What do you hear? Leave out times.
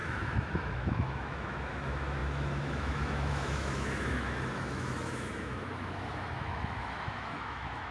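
Road traffic: motor vehicles passing on a street, their tyre and engine noise slowly fading away.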